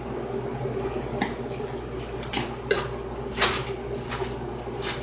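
A metal ladle clinking and knocking against a stainless steel pot while stirring thick meat sauce: a handful of sharp clinks, the loudest pair about two and a half seconds in, over a steady hum.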